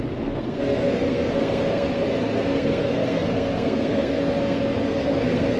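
John Deere 9500 combine running steadily while harvesting corn, heard from inside the cab: a constant machine drone with a steady hum. It grows a little louder and brighter about a second in.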